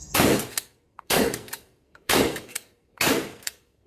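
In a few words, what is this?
shotgun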